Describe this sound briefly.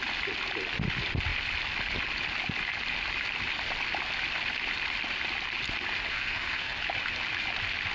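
Steady rushing of running water, with a few short sharp knocks along the way.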